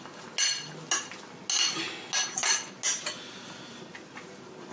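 A wooden spoon knocking about six times against a ceramic bowl and the pot as chopped okra is scraped off into boiling soup; the knocks are sharp and come in the first three seconds.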